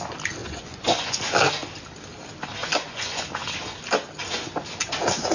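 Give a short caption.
Close-up eating sounds: a stream of short chewing, biting and mouth noises.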